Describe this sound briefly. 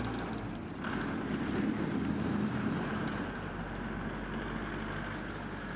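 Diesel engine of a small 46 kW, five-ton mining dump truck running steadily as the truck drives, its note shifting a few times.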